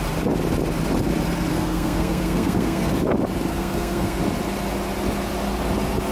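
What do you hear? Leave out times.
Mercedes-Benz 220S straight-six engine accelerating.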